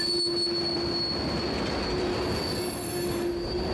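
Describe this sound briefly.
Steel wheels of a freight train of tank cars squealing as they roll through a curve: a steady high-pitched squeal with a lower tone beneath it over the running noise of the cars, and short clacks at irregular intervals as wheels pass over the rail joints.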